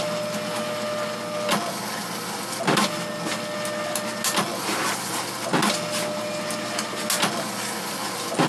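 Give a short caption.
Sanyo MPT-C10 printer printing a graphic line by line.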